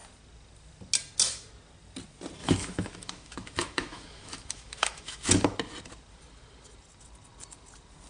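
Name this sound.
cordless drill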